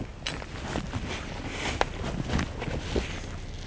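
Footsteps on dry leaf litter in woodland, with a few sharp clicks.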